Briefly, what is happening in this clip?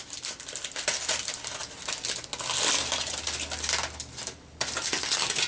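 Brown paper bag rustling and aluminium foil crinkling as a foil-wrapped sub sandwich is pulled out of the bag and unwrapped, in loud bursts of crinkling with short pauses between.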